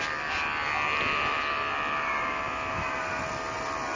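Electric hair clippers running with a steady, unchanging buzz, held away from the hair rather than cutting.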